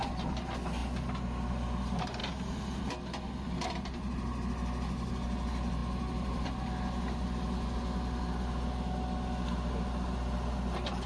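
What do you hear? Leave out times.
JCB backhoe loader's diesel engine running steadily as it digs earth and loads it into a steel tipper truck body, with several short bursts of clattering from the bucket and falling soil.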